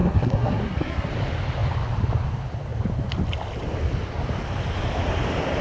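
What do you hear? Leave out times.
Surf breaking on a sandy beach, under heavy wind rumble on the microphone that swells and fades with the gusts.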